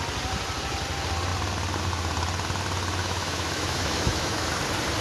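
A car driving through a flooded street: its engine hums steadily under a continuous rush and splash of water thrown up by the wheels.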